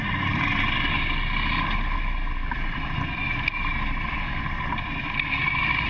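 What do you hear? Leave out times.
Onboard sound of a Harley-Davidson police motorcycle's V-twin engine running steadily as the bike rides in formation, with no sharp revs.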